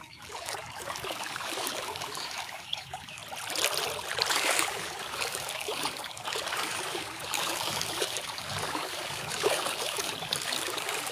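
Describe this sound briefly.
Shallow river water splashing and dripping as a gill net full of small fish is lifted, dipped and shaken, with wading splashes through the water.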